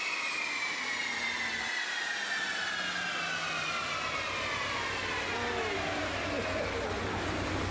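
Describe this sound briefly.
Subaru Legacy GT coasting down on a chassis dyno after a pull.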